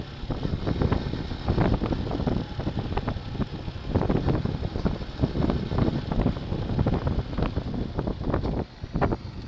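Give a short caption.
Wind buffeting the microphone of a camera on a moving motorcycle at about 40 km/h, with irregular thumps over the engine and road noise.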